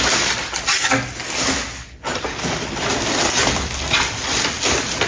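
Crumpled brown kraft paper and honeycomb paper wrap crinkling and rustling as it is pulled out of a cardboard box, with a plastic bag handled among it. There is a brief break about two seconds in.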